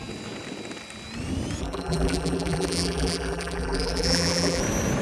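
E-flite A-10 RC jet's twin electric ducted fans whining. The pitch holds low at first, then rises steadily from about a second in as the throttle is opened for the takeoff roll.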